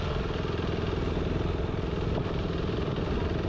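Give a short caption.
A motor vehicle's engine running steadily, its pitch rising and falling a few times as it speeds up and slows down.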